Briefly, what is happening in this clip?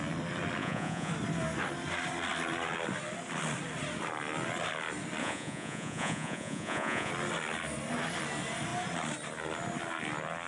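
Electric 550-size RC helicopter flying 3D aerobatics.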